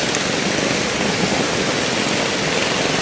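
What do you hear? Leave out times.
Heavy surf breaking on the beach with strong wind rushing over the microphone, a steady noise that barely changes in level.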